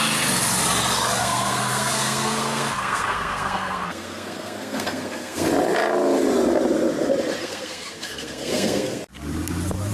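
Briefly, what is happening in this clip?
American V8 engines revving and accelerating across several back-to-back clips, the engine pitch rising and falling in repeated blips.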